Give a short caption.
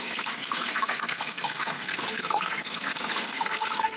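Water steadily trickling and splashing down the steps of a small homemade thermocol (polystyrene) tabletop fountain onto wet pebbles, with a faint steady hum underneath.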